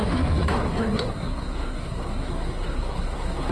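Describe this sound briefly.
Diesel engine of a SANY crawler excavator running steadily under hydraulic load, its note rising and easing as it digs.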